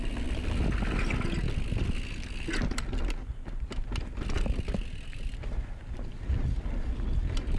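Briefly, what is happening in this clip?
Mountain bike ridden over a rough dirt singletrack, heard from a chest-mounted camera: wind buffeting the microphone, tyres rumbling on dirt, and the bike's chain and frame rattling over roots and rocks.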